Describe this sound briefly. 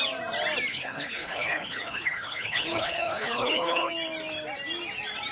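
Many caged white-rumped shamas (murai batu) singing at once, a dense overlapping chorus of quick whistles and chatter.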